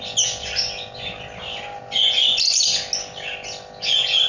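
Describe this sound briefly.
Fischer's lovebirds chattering in a cage.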